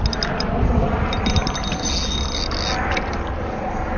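Spinning reel clicking in short, irregular runs while a fish is on the line, over a steady low rumble.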